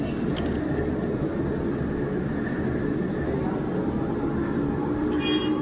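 Steady low background rumble with a faint hum, machine-like noise that holds an even level.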